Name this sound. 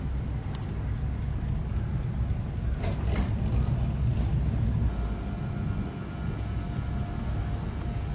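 car engine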